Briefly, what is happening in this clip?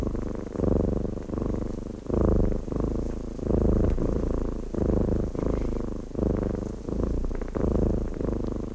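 Kitten purring.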